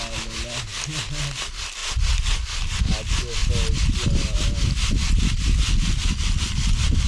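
Flour being sifted through a wooden-rimmed hand sieve shaken back and forth in quick, even strokes, the mesh and rim rubbing with each stroke. The rhythm stops shortly before the end.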